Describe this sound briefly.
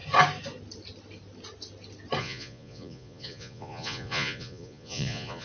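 Hands rubbing a wet spice marinade into whole raw chickens: faint, irregular wet squelches, a handful of short ones.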